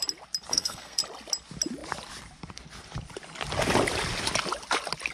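Scattered light clicks and ticks from the spinning rod and reel while a hooked brook trout is played. From about three and a half seconds in, water sloshing and splashing as wader-clad legs step into the shallow stream to net it.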